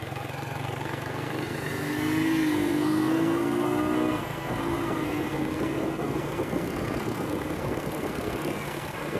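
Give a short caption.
Motorcycle engine running steadily at an even cruising speed, heard from on the bike as it rides along the beach.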